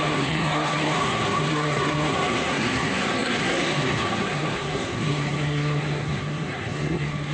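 Passenger train rushing past close by: the CC 206 diesel-electric locomotive goes by, followed by its coaches, with a loud, steady roar of wheels on rail and a low engine hum that comes and goes.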